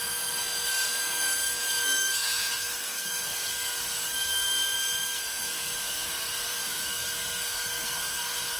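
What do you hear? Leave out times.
DeWalt 611 router spinning an end mill on a CNC machine, milling a quarter-inch aluminium plate.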